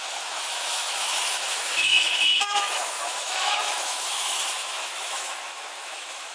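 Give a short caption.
Steady rushing noise of traffic on a wet, flooded street.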